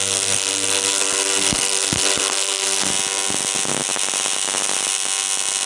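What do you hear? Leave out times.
AC TIG welding arc on aluminium buzzing from an HTP Invertig 221, with a hiss above the buzz.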